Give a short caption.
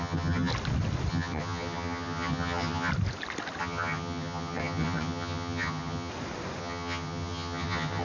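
Water sounds of a canoe under way: small drips and lapping at the hull.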